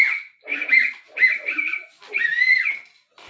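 A sharp slap of a slipper at the start, then a whistle blown in a series of toots: four short ones, and a longer one near the end that rises and falls in pitch.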